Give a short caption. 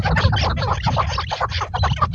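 Chukar partridges calling.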